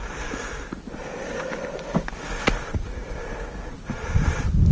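A hiker breathing hard from the exertion of scrambling up a steep granite slope, with scattered sharp clicks of boots and hands on rock. Near the end, wind starts buffeting the microphone with a low rumble.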